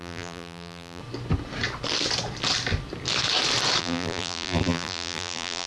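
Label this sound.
plastic wrapper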